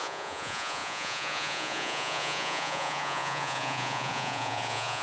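1977 Camaro's engine running through its new exhaust, the exhaust note swelling steadily louder to a peak past the middle and easing off near the end.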